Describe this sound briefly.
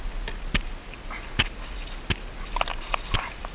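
Kayak being paddled through shallow water.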